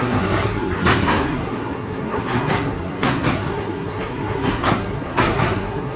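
Coromandel Express train running over a steel truss railway bridge, heard from an open coach door: a steady rumble with sharp clickety-clack of wheels over rail joints, the clacks mostly coming in quick pairs about every second or so.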